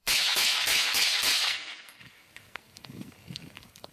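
A Colt M16 rifle firing a quick string of about six shots in just over a second, fed from a 3D-printed high-capacity magazine. Each shot rings out briefly and the echo fades over the next second.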